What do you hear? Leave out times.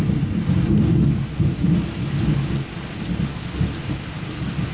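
Thunder over steady rain.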